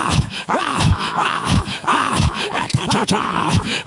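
A man praying loudly in tongues, in short, harsh, guttural syllables that come several times a second.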